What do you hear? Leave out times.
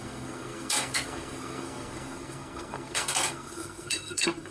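A metal slotted spoon clinking and scraping against an aluminium stew pot and its lid, a dozen or so sharp clinks that ring briefly. Under them, a thick curry stew bubbles as it simmers and is stirred.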